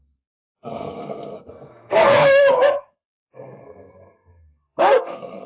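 A cross-breed dog growling and barking: a rough growl, then a long loud bark about halfway through, more growling, and a shorter bark falling in pitch near the end.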